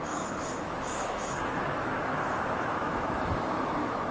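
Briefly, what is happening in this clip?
Steady rushing outdoor background noise.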